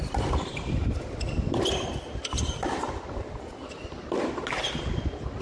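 Tennis rally on a hard court: sharp pops of rackets striking the ball and the ball bouncing, coming every second or so, with a low outdoor rumble beneath.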